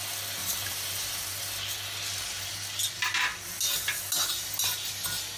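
Rice tipped onto a hot tawa beside urad dal, then a metal spatula scraping and stirring the grains as they dry-roast without oil, with several sharp scrapes from about halfway in.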